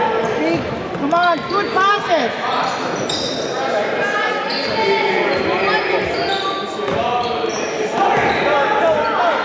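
A basketball being dribbled on a hardwood gym floor during a game, with voices calling out and the sound echoing around the large gym.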